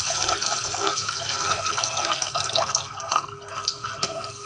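Milk hissing and bubbling in a hot pan of ghee-roasted semolina while a wooden spoon stirs it. The hiss fades after about three seconds, leaving light spoon scrapes and taps against the pan.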